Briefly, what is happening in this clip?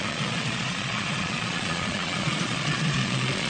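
N gauge model trains running on the layout.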